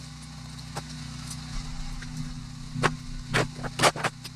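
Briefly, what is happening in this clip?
Irregular scrapes and knocks of a tool working on hard ground, some in quick clusters, over a steady low engine hum.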